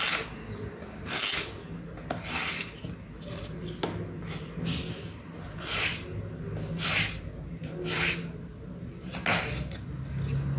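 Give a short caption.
Kitchen knife slicing a raw peeled potato into slabs and sticks, each cut ending in a crisp knock on the wooden cutting board.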